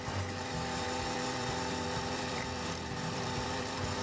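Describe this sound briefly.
Valtra A93 tractor's diesel engine and Agrimaster KP2600 flail mower running steadily under load while cutting grass, a constant hum under the mower's dense whirring.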